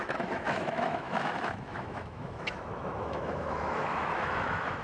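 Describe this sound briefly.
Skateboard wheels rolling on rough asphalt, a continuous gritty rumble broken by several sharp clacks of the boards.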